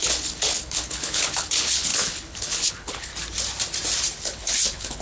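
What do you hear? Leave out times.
Claws and paws of a sheltie puppy and a Siamese cat clicking and scrabbling on a wooden floor as they play-fight: a dense, uneven run of quick taps and scuffs.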